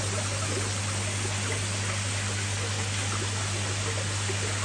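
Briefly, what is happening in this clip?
Steady trickling, splashing water in a koi holding tank, over a constant low hum.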